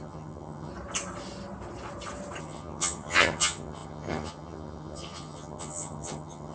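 Metal chopsticks clicking and clattering against plastic takeout containers while food is picked up: a few sharp clicks, loudest in a quick cluster of three about three seconds in.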